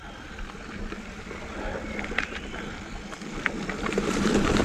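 Mountain bike rolling over a gravel forest trail: tyres crunching on loose stones and debris, with scattered ticks and rattles from the bike, growing louder about four seconds in.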